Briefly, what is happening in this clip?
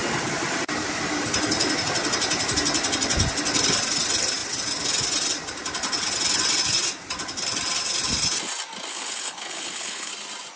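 Wood lathe running while a turning tool cuts a spinning blank of bamboo chopsticks and epoxy resin: a continuous scraping, shaving noise.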